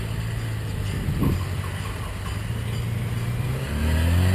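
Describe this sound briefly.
Motorcycle engines running during tight low-speed gymkhana manoeuvres, with a steady engine note.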